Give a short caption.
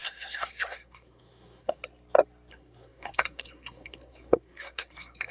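Close-miked eating sounds of a man chewing mutton curry and rice: wet mouth smacks and sharp clicks scattered irregularly, with short bursts of chewing noise.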